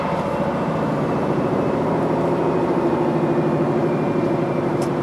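Scania truck's diesel engine running at a steady speed with an even hum, heard from inside the cab while driving.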